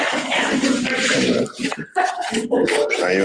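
Indistinct speech: people talking in a room, too unclear for the words to be made out.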